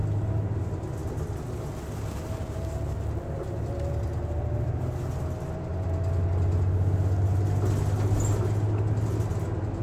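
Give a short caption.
Ofunato Line BRT bus running along its busway: a steady low engine drone.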